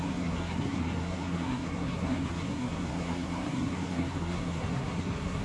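A steady low droning hum with a faint hiss, even throughout, with no breathing rhythm or snore heard.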